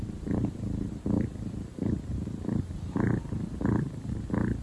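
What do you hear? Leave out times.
A grey kitten purring softly and steadily.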